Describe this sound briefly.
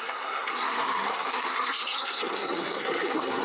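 Heavy earthmoving machinery at work: metallic grinding and squealing over a running diesel engine.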